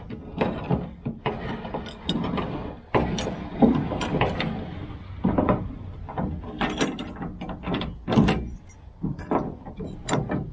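Rebuilt chrome tailgate handle and lock mechanism of a 1968 Chevelle Nomad wagon being worked by hand: a string of irregular metallic clicks and clunks as the handle is swung and turned.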